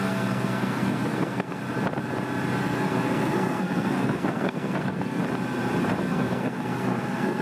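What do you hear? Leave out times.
Fishing boat's engine running steadily at cruising speed, with the rush of the churning wake water and wind buffeting the microphone.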